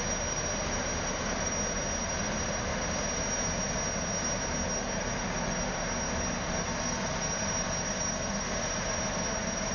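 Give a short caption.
High-speed jetfoil's gas turbines running at the pier, a steady high whine over a dense hum.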